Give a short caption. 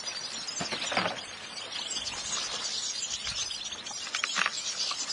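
A large crowd of caged European goldfinches chirping and twittering together without pause, with scattered sharp clicks and rustles from the birds and their wooden mesh-topped trays.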